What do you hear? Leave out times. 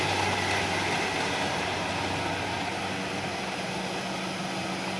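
Kubota DC-70 rice combine harvester running under load while cutting and threshing standing rice.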